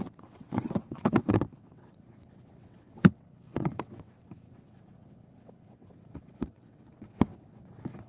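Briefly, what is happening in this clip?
Irregular short rustles and knocks.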